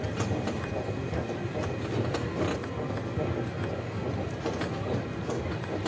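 Kiddie train ride running, a steady rumble with many small clicks and rattles from its cars.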